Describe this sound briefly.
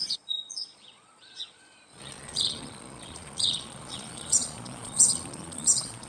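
Small garden birds chirping and singing, many short, quick calls overlapping one after another.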